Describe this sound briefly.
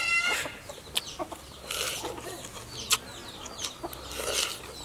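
Chickens clucking.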